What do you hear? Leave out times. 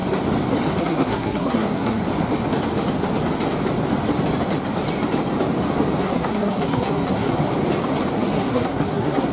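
Covered hopper cars of a freight train rolling across a steel plate-girder railway bridge: a steady rumble of steel wheels on rail with continuous clatter, unbroken and even in level.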